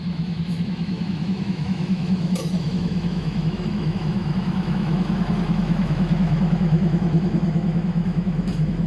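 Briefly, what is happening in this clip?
A diesel train's engine running with a steady low drone, growing louder as the train draws near, with a few brief clicks.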